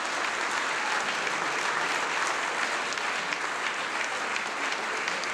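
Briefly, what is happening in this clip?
Audience applauding steadily and at length, breaking in just as the last handbell chord stops.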